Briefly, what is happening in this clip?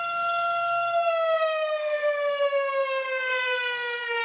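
Federal Signal STH-10 fire siren sounding in a slow wail during a routine test.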